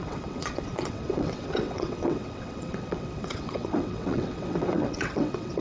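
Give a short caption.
Close-miked chewing of soft ripe banana.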